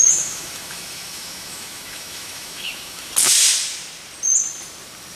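A single sharp shot from a bird hunter's weapon about three and a half seconds in, fading over about half a second. A short high bird chirp, falling slightly in pitch, comes twice: before and just after the shot.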